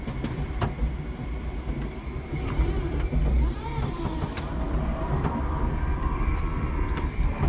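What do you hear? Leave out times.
Electric motors of a 5-ton electric forklift whining, rising and falling in pitch over a steady low hum as it works and drives, with a few sharp clicks and knocks.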